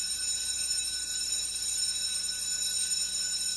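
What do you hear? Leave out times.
A steady, high-pitched ringing tone like an electric alarm or buzzer, holding at one pitch without pulsing.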